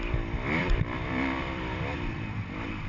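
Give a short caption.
Dirt bike engine heard from the rider's helmet, revving up and falling back over and over as the throttle is worked on a rough trail, with occasional sharp knocks from the bike over bumps.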